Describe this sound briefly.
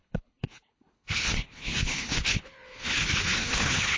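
Sand being packed onto a chest-mounted GoPro's housing.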